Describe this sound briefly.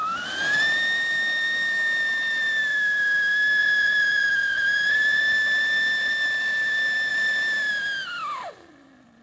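Sunshine 'Siren' whistling fountain firework (anar) giving a loud, really fearsome whistle.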